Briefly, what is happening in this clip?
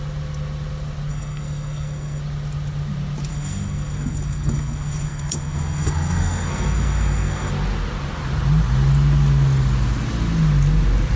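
Car engine heard from inside the cabin, idling steadily while stopped.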